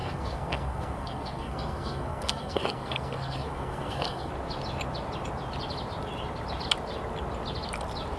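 Close-up eating sounds of a person chewing and biting into grilled chicken, with many small wet ticks and smacks, and two sharp clicks about two and a half and six and a half seconds in.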